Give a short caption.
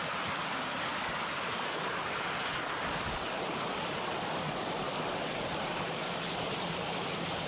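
Stream water rushing and splashing steadily over rock in a small waterfall close to the microphone.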